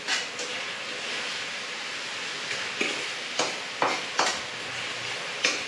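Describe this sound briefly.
A steel ladle stirring and scraping spiced onion-tomato masala frying in oil in a steel kadai. A steady sizzle runs underneath, broken by repeated sharp clinks of the ladle against the pan in irregular clusters. The masala is being fried until the oil separates.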